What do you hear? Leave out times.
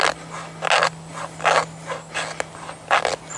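Knife blade shaving a piece of resinous fatwood on a wooden stump.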